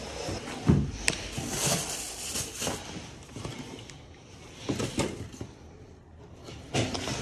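Handling noise: a few scattered knocks and rustles as a flat wooden case and a cardboard box are moved about on a mattress.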